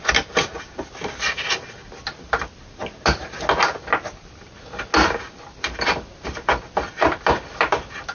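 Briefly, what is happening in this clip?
Light, irregular clicks and taps of a screwdriver and fingers working at the CPU heatsink screws inside a desktop PC case.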